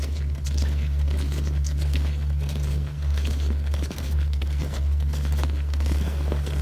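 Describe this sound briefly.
Ski-touring skis on climbing skins sliding and crunching over crusty snow, with ski poles planting, many short crunches in an uneven stride rhythm over a steady low rumble.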